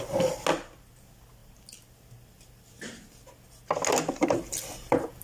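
Knocks and rustling from a black lunch box with a red tray being handled, in two short bursts about four seconds apart.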